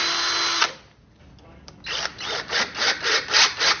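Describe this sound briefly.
Handheld power drill boring out a pre-drilled quarter-inch hole in a steel T-plate to 5/16 inch.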